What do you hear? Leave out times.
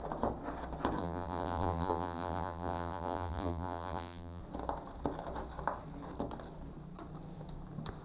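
Kittens and an adult cat shuffling and scratching on the cardboard floor and sides of a box close to the microphone.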